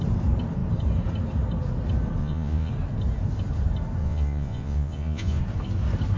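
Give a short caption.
Steady low rumble of engine and tyre noise heard inside a moving car's cabin, with a few faint clicks.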